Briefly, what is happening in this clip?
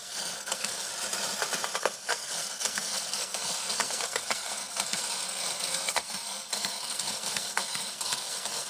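Marx Merry Makers tin wind-up mouse band running on its spring motor: a steady, fast metallic clatter of tin parts and clockwork, with many small clicks, holding at an even level throughout.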